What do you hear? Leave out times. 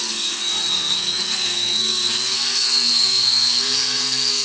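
Angle grinder, mounted in a plywood base as a surface-levelling tool, running steadily with a high whine while its disc grinds across a flat wooden plank. The pitch drifts slightly as the load on the disc changes.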